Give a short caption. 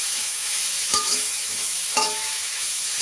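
Chopped fenugreek leaves sizzling in hot oil in a kadai as a metal spatula stirs and tosses them, the greens wilting in their own released water.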